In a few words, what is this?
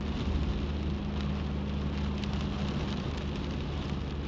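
rain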